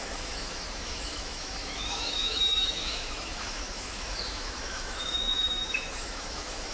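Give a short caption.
Outdoor ambience: a steady background hiss with scattered high bird chirps and thin whistles.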